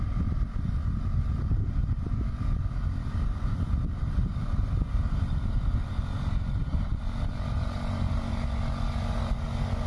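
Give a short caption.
Petrol-engine backpack power sprayer running steadily while spraying.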